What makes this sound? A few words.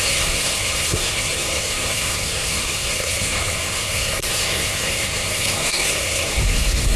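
frying food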